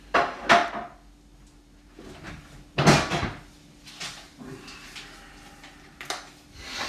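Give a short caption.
Dishes and cookware clattering now and then: about ten separate knocks and clinks, with a faint steady hum underneath.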